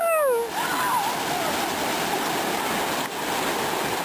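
Creek water rushing steadily down the sandstone chute of a natural water slide. At the start, a person's high voice slides down in pitch for well under a second.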